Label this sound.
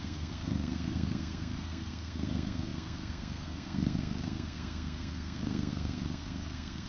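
cat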